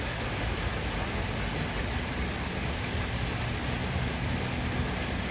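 Steady, even rushing noise, like running water.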